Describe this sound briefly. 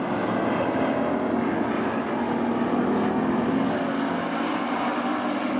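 A pack of WISSOTA street stock race cars with V8 engines racing laps on a dirt oval. It is a continuous, loud mix of several engines at once, their overlapping pitches wavering up and down as the cars go around.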